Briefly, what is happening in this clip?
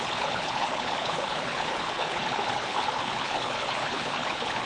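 Small forest stream running over rocks, a steady rush of water.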